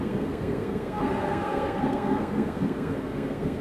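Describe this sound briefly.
Twin ALCO WDM-3D diesel locomotives hauling a passenger train, heard from a coach behind: a steady low diesel rumble with wheels on the rails.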